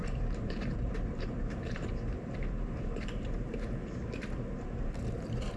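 Close-up chewing and biting of crispy fried chicken, with small irregular crunches and clicks over a steady low hum.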